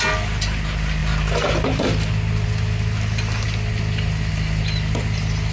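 Steel formwork plates being knocked loose and pulled off a freshly cast concrete column: sharp metal clanks and knocks at the start and again about one and a half seconds in, with a single click near the end. A steady engine drone runs underneath.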